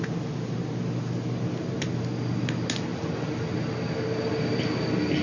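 Small plastic Lego pieces clicking as they are handled: a few short, sharp clicks, the loudest about two and a half seconds in, over quiet room tone.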